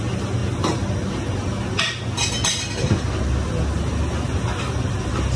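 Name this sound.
kitchenware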